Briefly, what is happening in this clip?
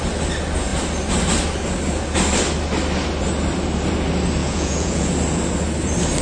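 Kyiv metro car running through the tunnel, heard from inside the car: a loud, steady rumble of wheels on rail and running gear, with a faint high wheel squeal and a few short clicks.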